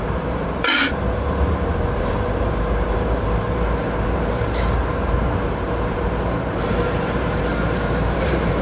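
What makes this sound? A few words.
pot lid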